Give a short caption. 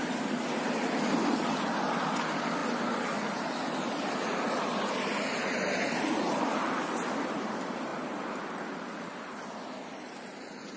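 Road traffic: a steady rush of tyre and engine noise.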